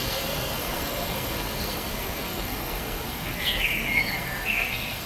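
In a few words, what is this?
songbird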